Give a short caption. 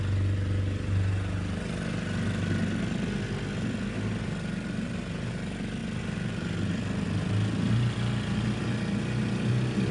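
Vintage outboard with a Villiers 7F engine on a Whiteman jet leg, running in a water tank.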